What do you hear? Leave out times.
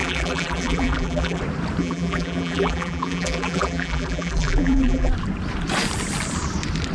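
Gentle water lapping against a rocky shoreline.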